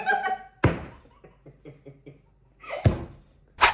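Two people laughing, broken by a few dull thumps and knocks: one about a second in, another about three seconds in, and the loudest near the end.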